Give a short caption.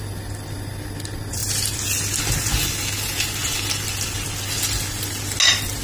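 Grated potato and carrot fritter batter sizzling in hot olive oil in a frying pan.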